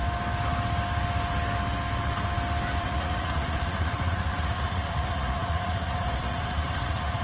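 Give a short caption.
Rollback tow truck's engine running steadily with a constant whine from the winch as a car is dragged up the tilted bed.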